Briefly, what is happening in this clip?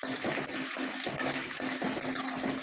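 Hot oil sizzling in a kadai as dried red chillies, garlic, ginger and coriander seeds fry, with a metal spoon stirring and scraping against the pan.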